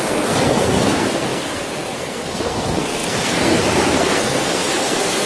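Steady rushing noise of wind and water, with no engine tone standing out. It gently swells and eases.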